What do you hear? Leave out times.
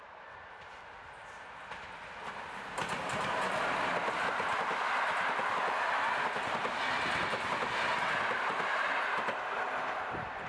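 An express passenger train hauled by an EP09 electric locomotive passes through the station at speed. A rumble grows as it approaches.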